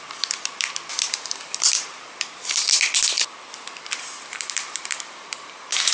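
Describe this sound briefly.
Clear plastic packaging crinkling and rustling as it is handled, in irregular bursts with short pauses between them.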